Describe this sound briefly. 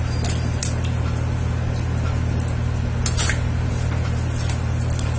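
Kitchen knife cutting and scraping at a raw fish's gills and throat over a bowl of water, with a few scattered sharp clicks and small wet crunches. A steady low hum runs underneath.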